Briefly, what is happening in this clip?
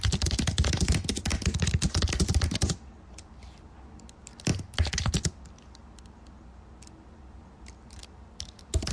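Typing on a computer keyboard: fast runs of keystrokes broken by short pauses.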